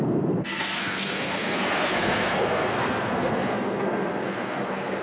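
A torpedo is fired and runs through the water: a loud, steady rushing hiss cuts in abruptly about half a second in. Before it comes a lower rumble of the boat's engine and wind.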